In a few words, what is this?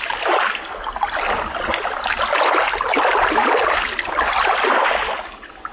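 sea waves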